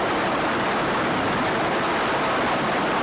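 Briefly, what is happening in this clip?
Rescue helicopter's engine and rotor noise, loud and steady, heard from aboard the hovering helicopter with the cabin door open.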